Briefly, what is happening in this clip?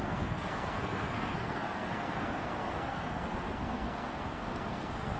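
Jet airliner engines running at high power, a steady loud noise as on a takeoff roll.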